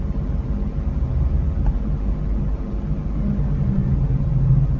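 Steady low rumble with a faint constant hum underneath, an unvoiced background noise bed with no speech.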